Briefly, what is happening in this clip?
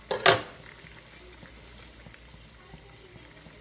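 Pot of water at a steady boil.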